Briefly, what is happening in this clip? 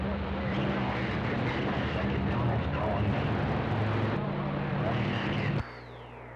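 CB radio speaker playing a strong, noisy long-distance skip signal.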